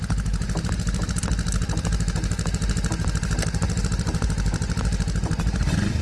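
Motorcycle engine idling with a steady, even beat; about six seconds in the throttle is blipped and the engine note rises and falls.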